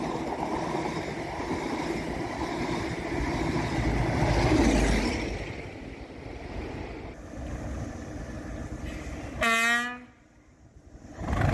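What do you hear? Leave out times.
Colas Rail Class 37 diesel-electric locomotive passing through under power, its English Electric diesel engine running loud and low.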